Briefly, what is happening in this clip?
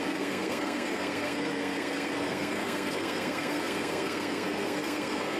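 GROWI Uni three-point slurry mixer driven from a tractor's power take-off, running steadily at working speed while it churns liquid manure in an open pit. Steady mechanical noise with a constant hum.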